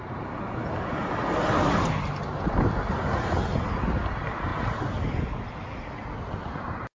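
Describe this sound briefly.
Road traffic: cars and a pickup truck driving past on a street.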